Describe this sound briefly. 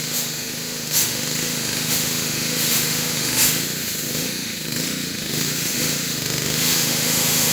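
Gas pressure washer running: its small engine drones steadily under the hiss of the water jet spraying.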